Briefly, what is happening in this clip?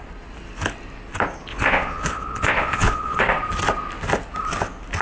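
Kitchen knife chopping pineapple on a wooden chopping board.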